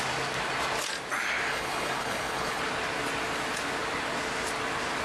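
A sharp plastic click about a second in as the Scania R440's headlight unit is pulled free of its mount and swings open, followed by a brief scrape and a smaller click later. Steady background hum underneath.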